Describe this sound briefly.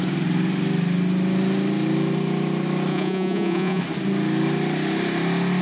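Ducati Streetfighter 848's L-twin engine running hard on a rolling-road dyno through a Termignoni exhaust, its revs rising and falling. Several sharp cracks come with short drops in level as the throttle is snapped shut.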